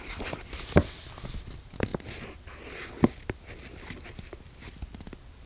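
Crayon scratching across paper as lines are drawn, with a few sharp knocks, the loudest about half a second in and about two and a half seconds in.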